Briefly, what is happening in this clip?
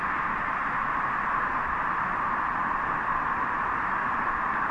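Floodwater rushing down a street in a muddy torrent.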